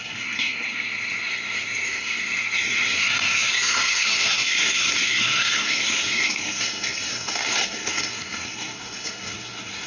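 Small battery-powered toy's motor and plastic gears whirring steadily with light clicking. It swells louder about four seconds in, then fades back.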